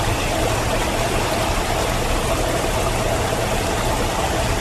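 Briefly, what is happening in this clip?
Water falling down a steep rock face in many thin streams, splashing in a steady, even rush.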